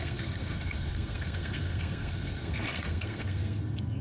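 Steady low rumble of a motor vehicle engine running nearby, with a few scuffs of footsteps on pavement, the loudest about three seconds in.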